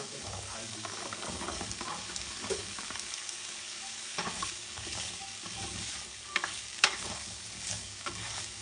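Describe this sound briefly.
Vegetables sizzling in hot oil in a nonstick wok while a plastic slotted spoon stirs them, the spoon clicking and scraping against the pan now and then.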